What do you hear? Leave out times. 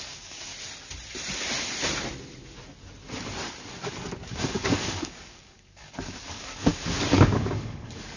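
Cardboard boxes and plastic trash bags being shifted and rustled while rummaging in a dumpster, with rubbing and handling noise on the phone's microphone.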